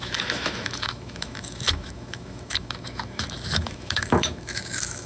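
Small screwdriver prying and scraping inside the plastic shell of an i11 TWS earbud charging case: scattered faint clicks and scrapes of metal on plastic, with a sharper click about four seconds in.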